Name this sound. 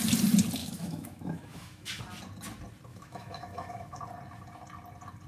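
water tap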